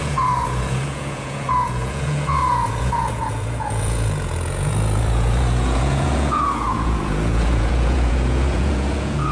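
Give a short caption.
Turbocharged four-cylinder diesel engine of a Ford 6610 tractor running and revving as the tractor drives about, with a high whistle that falls in pitch early on and rises again after a brief quieter stretch.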